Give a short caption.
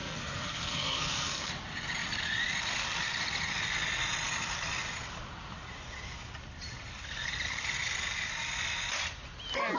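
A vehicle engine running steadily outdoors, with short bird chirps now and then over it.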